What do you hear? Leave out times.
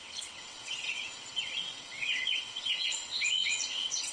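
American robin singing.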